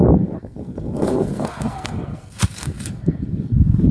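Dry grass stalks rustling and crackling with footsteps as they are brushed and trodden through, with a sharp click about two and a half seconds in. A brief loud low rumble opens the sound.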